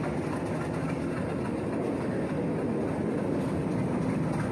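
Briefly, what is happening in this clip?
Sri Lanka Railways Class M4 diesel locomotive running as it moves slowly over the tracks, a steady rumble of engine and wheels.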